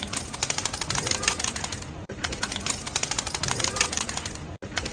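An edited-in audio loop of rapid clicking with a voice-like sound, repeating about every two and a half seconds with a brief cut between repeats.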